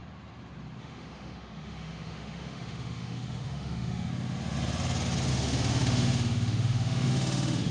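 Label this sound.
van engine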